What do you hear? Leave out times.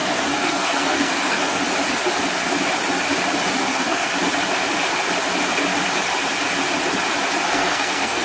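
Small waterfall: a thin cascade of water falling down a rock face, making a steady, even rushing hiss.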